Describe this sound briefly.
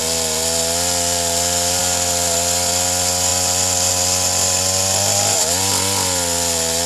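Stihl 381 two-stroke chainsaw running at high revs while ripping lengthwise through a big red meranti log; the engine pitch sags and recovers several times as the chain loads up in the cut.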